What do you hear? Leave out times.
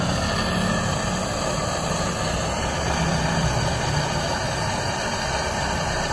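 High-pressure LPG torch burning steadily, a continuous rushing noise.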